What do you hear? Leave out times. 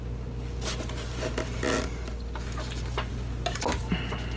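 Handling noise from a wet acrylic pour canvas being moved about on a work table: scattered light knocks, taps and short rustles.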